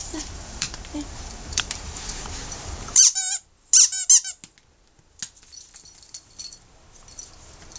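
Rubber squeaky toy ball squeaking as a puppy bites down on it: a short run of squeaks about three seconds in, then another quick run of squeaks a second later. A few light taps come before them.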